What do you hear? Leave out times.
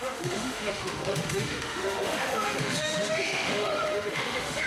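Indoor football on a wooden sports-hall floor: indistinct voices of players and onlookers calling out throughout, with the ball being kicked and bouncing, echoing in the large hall.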